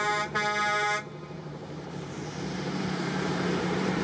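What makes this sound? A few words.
tractor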